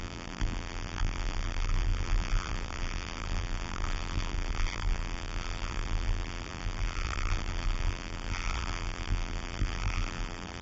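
Sliding edges scraping and swishing through soft snow in a series of turns, each turn a short hiss, with a few sharp knocks and a steady low rumble of wind and handling on the camera mic.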